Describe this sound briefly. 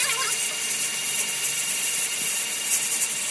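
Metal lathe turning the hub of a cast tractor differential gear body.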